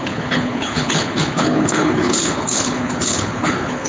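Irregular metal clicks and clanks from setting up a lathe: a cast-iron brake disc handled in the chuck and the tool post's clamping handle being swung, with one sharp clank near the end.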